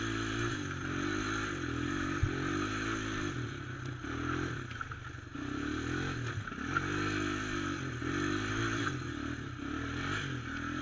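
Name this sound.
ATV engine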